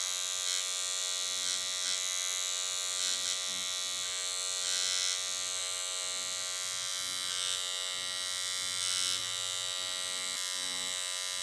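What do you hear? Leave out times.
Dr. Pen electric microneedling pen running with a steady motor buzz as its needle cartridge is worked over the skin, with a faint, uneven lower pulsing underneath.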